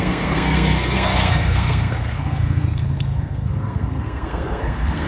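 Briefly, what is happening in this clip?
Tabby mother cat purring steadily, a low pulsing rumble, while her kittens nurse.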